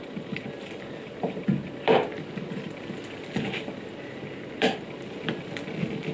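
Stainless-steel potato masher mashing a banana in a ceramic bowl: soft squishing presses, with two sharp clinks of the metal head against the bowl, one about two seconds in and another about three seconds later, the first ringing briefly.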